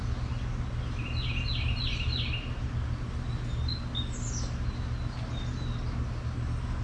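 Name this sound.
bird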